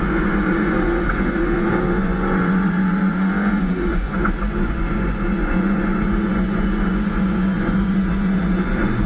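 Subaru Impreza rally car's flat-four engine heard from inside the stripped cabin, running at fairly steady revs, its note shifting up and down a few times.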